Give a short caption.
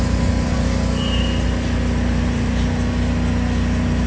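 Town street ambience: a steady low engine hum from traffic, with a few faint short high chirps now and then.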